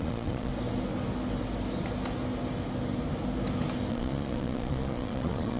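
Computer mouse clicking: three pairs of sharp clicks, each pair a fraction of a second apart, over a steady low hum.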